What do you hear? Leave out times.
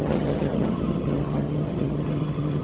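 Dirt bike engine running steadily while riding along a dirt road, with wind rushing over the microphone.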